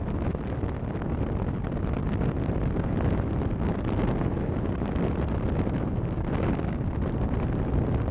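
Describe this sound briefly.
Heavy, steady wind rush on an action camera's microphone on a Kawasaki sport motorcycle at highway speed, with the bike's engine and road noise mixed in underneath.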